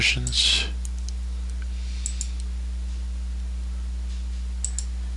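A few faint computer mouse clicks in two small clusters, over a steady low electrical hum on the recording.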